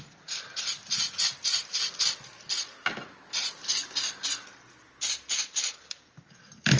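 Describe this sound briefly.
A spray can of cleaner fired in many short hissing bursts onto a graphics card's plastic blower cooler shroud and fan.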